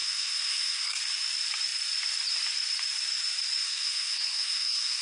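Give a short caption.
Night insects chirring steadily at a high pitch.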